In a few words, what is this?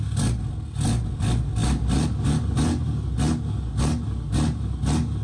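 diesel truck engine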